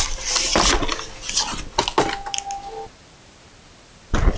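Packaging being handled to lift a boxed oscilloscope out: rustling and crinkling with sharp clicks and knocks. The sound cuts out abruptly for about a second near the end, then the handling noise comes back.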